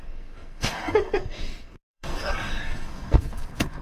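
A brief laugh about a second in, then after an abrupt cut, rustling camera-handling noise with several sharp knocks, the loudest about three seconds in.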